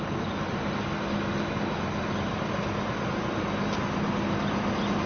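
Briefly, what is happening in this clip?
Steady low hum of idling heavy-vehicle engines over general street noise.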